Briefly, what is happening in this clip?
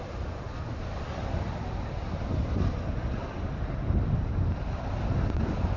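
Wind buffeting the microphone in irregular low rumbling gusts, over a steady hiss of open-air seaside wind.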